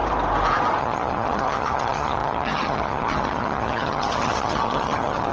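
White domestic ducks quacking as they swim in, with scattered short calls and a louder run of quacks near the end, over a steady background hiss.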